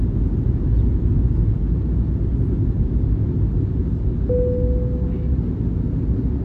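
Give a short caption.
Inside the cabin of an Airbus A321neo on its descent: the steady low rumble of its Pratt & Whitney geared-turbofan engines and the airflow over the fuselage.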